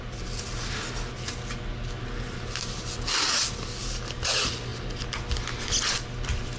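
Masking tape being pulled off the roll in several short rasping strips, the longest and loudest about halfway through, over a steady low hum.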